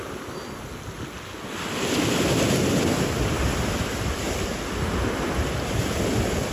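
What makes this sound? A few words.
ocean waves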